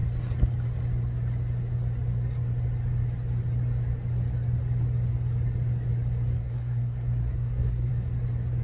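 A steady low hum of room tone, with one faint short tap about half a second in.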